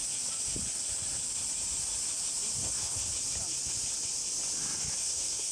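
Cicadas singing in the trees, a loud, steady, high-pitched buzz that does not let up.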